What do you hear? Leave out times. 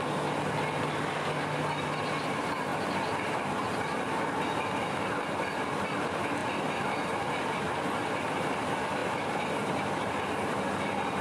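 A train running steadily on the rails: a continuous, even noise of wheels and carriages.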